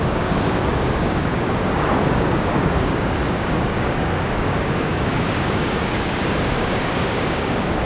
Sitting on the beach, The sound of the waves at night, Zoom H6 M/S
Taitung City, Taitung County, Taiwan, 16 January 2014